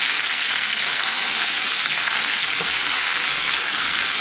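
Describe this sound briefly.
Chicken pieces sizzling steadily in hot oil in a cast iron skillet: deep-frying at full heat just after the raw, seasoned chicken went in.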